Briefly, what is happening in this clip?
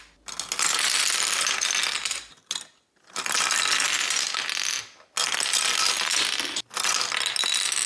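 3D-printed plastic animal game pieces clattering and rattling against each other and the table as stacks topple, in a string of short bursts separated by brief gaps.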